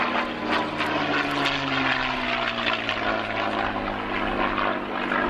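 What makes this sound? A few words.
propeller aircraft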